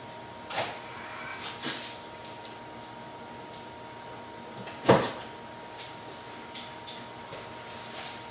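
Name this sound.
charge connector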